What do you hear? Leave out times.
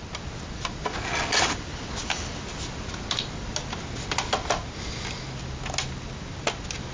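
Scattered light clicks and taps of a plastic model building kit's walls and roof piece being handled and pressed together on a table.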